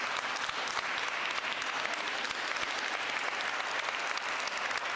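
Audience applauding, a steady, dense patter of many hands clapping.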